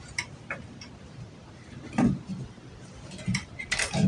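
A few faint clicks and taps from hands working a wire into a plastic extension socket strip, the loudest about two seconds in.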